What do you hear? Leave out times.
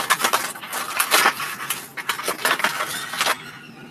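Cardboard parcel being cut open with a snap-off box cutter and pulled apart by hand.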